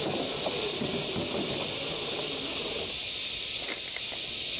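Brushed electric motor and gearing of a 1:10 scale Axial SCX10 II RC crawler whining as it creeps down a rock slope, the pitch wavering up and down with the throttle. Tyres and loose stones click on the rock a few times, around a second in and again near four seconds, over a steady high hiss.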